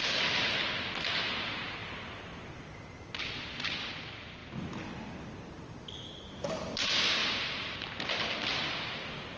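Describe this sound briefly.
A hard racquets ball struck with a racquet and cracking off the walls and floor of a racquets court, in several quick clusters of sharp impacts, each with a long echo from the court's hard walls.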